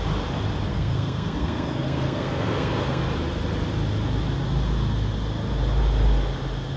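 Low rumble of passing road traffic, swelling about six seconds in and then fading, with a faint steady high whine underneath.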